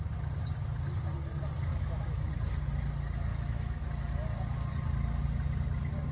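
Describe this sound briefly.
Kubota B2441 4x4 compact tractor's three-cylinder diesel engine running steadily as it pulls a tillage implement through a field, slowly growing a little louder.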